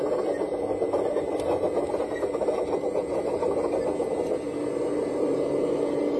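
Remote-control Liebherr R 970 SME model excavator whirring steadily from its motors and gearing as it creeps along on its tracks, with a constant hum that steadies a little past the middle.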